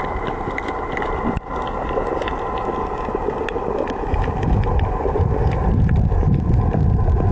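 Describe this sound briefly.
Muffled underwater sound picked up by a submerged camera: a steady drone of several held tones over an uneven rumble of moving water.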